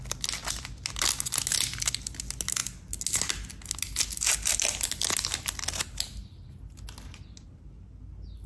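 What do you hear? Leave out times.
Plastic and foil chocolate-bar wrappers crinkling and tearing as they are peeled open by hand.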